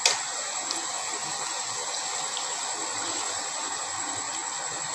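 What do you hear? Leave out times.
Fuchka (small puris) deep-frying in hot oil in a pan: a steady sizzle.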